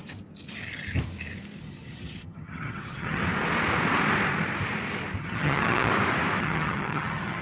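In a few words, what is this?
tappets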